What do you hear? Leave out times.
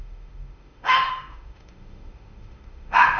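Mixed-breed puppy barking in short, high yips.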